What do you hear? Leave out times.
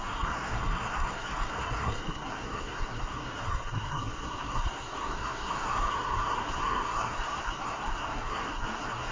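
A small waterfall and creek rushing over boulders: a steady rush of water, with low bumps of wind buffeting the microphone.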